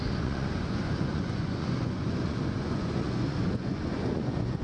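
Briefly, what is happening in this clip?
Steady rush of wind over the microphone of a 2013 Honda Shadow 750 motorcycle at cruising speed, with its V-twin engine running underneath.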